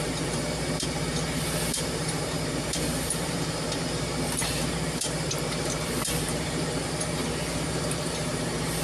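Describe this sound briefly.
A steady engine hum, with sharp metallic clicks at uneven intervals, about eight in all, as hand tools work on parts in a crawler crane's engine bay.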